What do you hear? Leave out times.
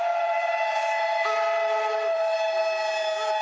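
Whistles of several steam locomotives blowing at once in a long, overlapping chord, individual whistles joining and dropping out so the chord keeps shifting in pitch.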